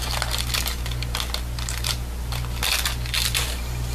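Small plastic bag of craft beads being handled, crinkling, with scattered light clicks and ticks, a few louder ones about three seconds in.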